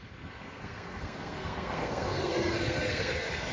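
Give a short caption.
A DB Class 146 electric locomotive hauling red double-deck coaches passes by, with wheel-on-rail running noise.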